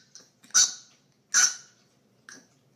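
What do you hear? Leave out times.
French bulldog puppy barking at a cat.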